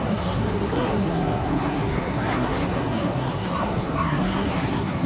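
Birds chirping and calling in many short high notes over a steady low rumble.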